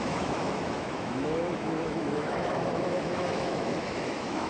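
Ocean surf: a steady rushing wash of waves, with a few faint wavering tones over it in the middle.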